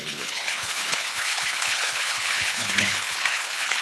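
A large congregation applauding, a dense steady clapping that builds up within the first half-second, with a man's brief laugh near the end.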